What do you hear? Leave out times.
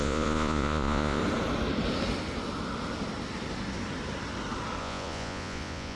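Fire engine driving past.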